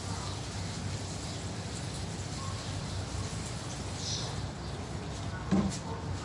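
Steady low outdoor hum with a few faint bird chirps, and a single sharp knock about five and a half seconds in.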